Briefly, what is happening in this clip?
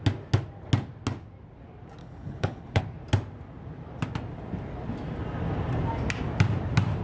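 A metal rod knocking on a mud crab claw to crack the shell: sharp knocks in quick runs of a few taps at a time, with pauses between runs.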